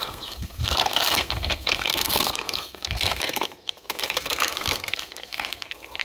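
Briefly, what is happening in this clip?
Plastic snack packet crinkling and crackling in irregular bursts as a dog bites, chews and tugs at it.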